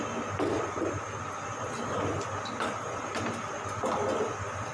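Spatula scraping and knocking against a nonstick frying pan while stirring sliced onions in oil: about six short strokes, the loudest in the first second.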